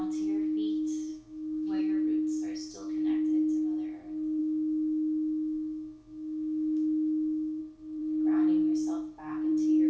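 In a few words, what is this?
singing bowl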